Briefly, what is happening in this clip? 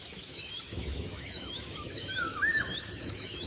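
Birds chirping and singing.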